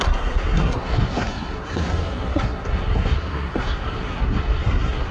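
Footsteps on a pavement, faint regular taps about every half second, over a steady low rumble of wind on the microphone.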